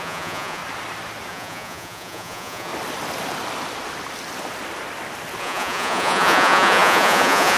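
Sea surf washing in, a steady rushing hiss that swells into a louder wave about two-thirds of the way through, then cuts off suddenly.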